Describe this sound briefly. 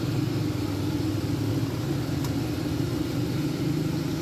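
Gas burners running steadily under large woks of deep-frying oil, a constant low roar with the hiss of chicken frying over it.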